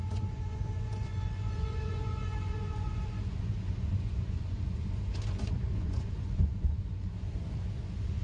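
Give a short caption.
Steady low rumble inside a moving car's cabin, from the engine and the tyres on a wet, flooded road, with heavy rain beating on the car.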